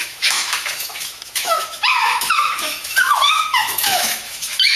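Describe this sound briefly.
Puppy whining and yipping over and over in short, high cries that slide up and down, with scattered clicks and knocks in between.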